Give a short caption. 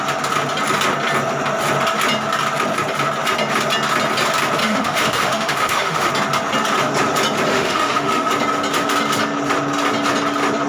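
Dry areca nut dehusking machine running.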